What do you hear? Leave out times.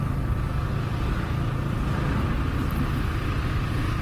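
Motorcycle engine running at a steady pace while riding, with a constant low hum of engine and road noise.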